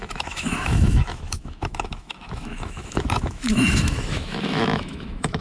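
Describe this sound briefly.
Hard plastic under-dash footwell panel of a Mercedes-Benz SLK (R172) being worked loose and handled: irregular scraping, rubbing and clicking of plastic, with dull knocks and rumbles close to the microphone.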